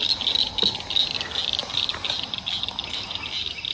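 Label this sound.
animal chorus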